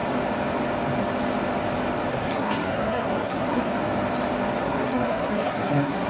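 A steady machine hum, with a few faint ticks.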